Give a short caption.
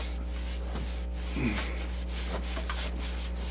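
Paintbrush working acrylic paint onto a canvas: a run of short brush strokes rubbing across the surface, over a steady low hum.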